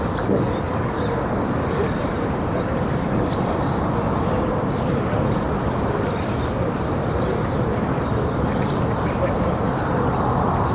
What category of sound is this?
Soundscapes > Urban